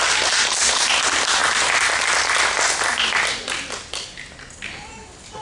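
Audience applause breaks out at once, stays loud and dense for about three and a half seconds, then dies away into scattered claps.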